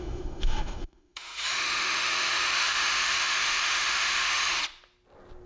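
Power drill spinning a wood auger bit held in a half-inch extension coupler. About a second in it spins up with a short rising whine, runs at a steady speed for about three seconds, then cuts off abruptly. Light handling sounds come first.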